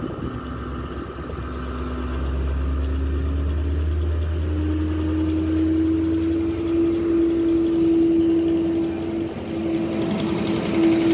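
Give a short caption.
Class 73 electro-diesel locomotives running on their diesel engines: a steady running note for most of the time.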